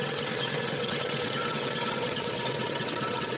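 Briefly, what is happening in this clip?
Evolution 260 model-airplane radial engine running at a nice steady idle on a test stand, propeller turning, after sitting unused for years.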